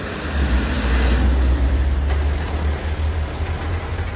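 Diesel dump truck's engine driving past close by, a steady deep drone, over general road traffic noise, with a brief hiss about a second in.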